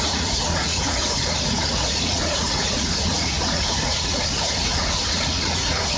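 A 650 mm HDD hole opener running in the bore: a loud, steady noise that does not let up, while dust and air blow out of the hole around the drill pipe.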